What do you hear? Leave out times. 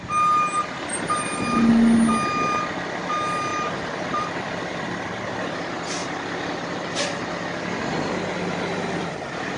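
Aerial ladder fire truck maneuvering.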